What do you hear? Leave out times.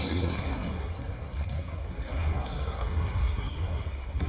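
Floorball game sounds echoing in a sports hall: players' shoes squeaking on the hall floor in short chirps, sticks and ball clicking, and running footsteps thudding.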